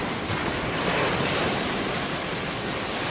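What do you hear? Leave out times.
Ocean surf.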